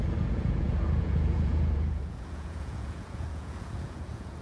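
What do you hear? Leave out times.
Loud, steady low rumble of wind on the microphone at a harbour's edge, with a noisy haze of water and boat traffic.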